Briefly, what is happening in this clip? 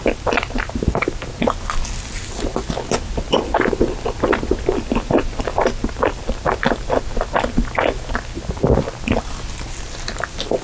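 Close-up chewing and mouth sounds of a person eating a soft, cream-filled soufflé sandwich: a steady stream of small wet clicks and smacks.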